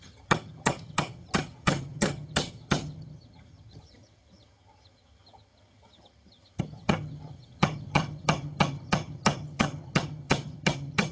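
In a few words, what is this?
hammering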